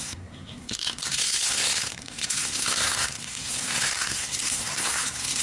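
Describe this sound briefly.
Dried soap crunching and crumbling as it is crushed.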